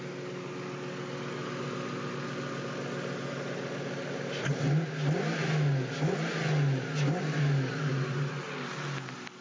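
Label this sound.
car engine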